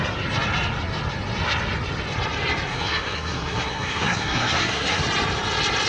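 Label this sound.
model jet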